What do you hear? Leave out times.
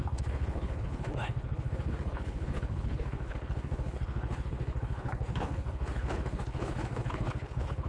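Small motorbike engine running steadily at low speed down a rough, rocky dirt track, with scattered knocks and rattles as the bike jolts over the stones.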